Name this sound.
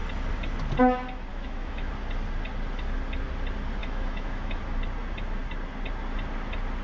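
turn signal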